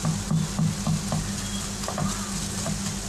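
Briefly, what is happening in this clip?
A spatula tapping and scraping against a nonstick frying pan as it chops cooked chicken pieces into rough chunks.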